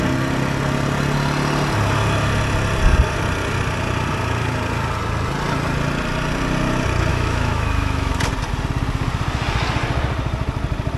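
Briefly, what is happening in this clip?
Yamaha R125's single-cylinder four-stroke engine running while riding in city traffic, its pitch rising and falling with the throttle.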